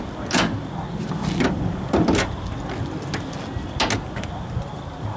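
Sharp clicks and clunks from a Toyota Yaris passenger seat being adjusted and pushed all the way down, about six in all, with the loudest a double knock a little after one and a half seconds in.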